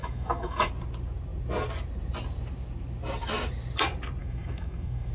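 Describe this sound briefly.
Scattered small clicks and knocks of reloading gear being handled on a workbench.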